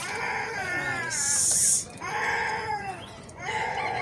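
An animal calling repeatedly: three wavering cries that fall in pitch, each about a second long, with a short high hiss about one and a half seconds in.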